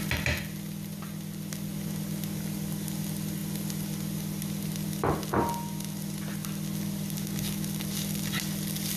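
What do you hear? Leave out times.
Sliced onions frying in oil in a nonstick frying pan, stirred and scraped with a spatula.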